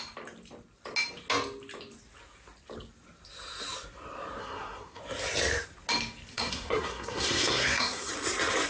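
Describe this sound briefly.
Ramen noodles slurped and chewed, with spoons and chopsticks clinking and scraping against bowls in short, irregular clicks.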